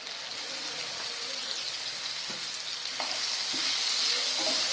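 Cubed potatoes frying in hot oil in a pan: a steady sizzle. A spatula scrapes the pan as it stirs them in the second half, where the sizzle grows louder.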